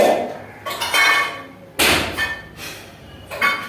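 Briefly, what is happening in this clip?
Irregular clattering knocks, about seven in all, each sudden and dying away quickly, as of hard household objects being knocked or set down.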